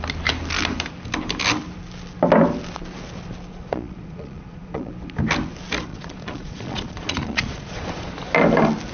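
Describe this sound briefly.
Clear plastic model of a quick-jaw-change lathe chuck being worked by hand with a T-handle wrench: a string of irregular clicks, knocks and small rattles as the wrench is turned and a jaw is put back into the chuck.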